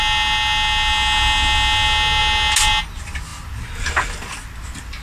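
Acorn BBC Master Compact's internal speaker giving a steady continuous beep at power-on: the 'continuous beep of death', the sign of a machine failing to start up. A sharp click is heard, and the beep cuts off about three seconds in.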